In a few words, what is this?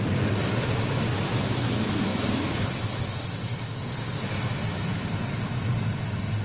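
train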